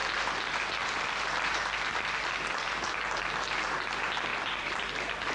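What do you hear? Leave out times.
Audience applauding.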